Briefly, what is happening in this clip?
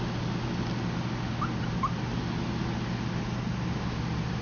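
Maltese puppies whimpering during rough play.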